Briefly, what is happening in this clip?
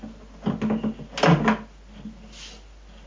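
A heavy Kity 636 jointer/planer being set down and shifted on its wooden cart: a run of clunks and knocks.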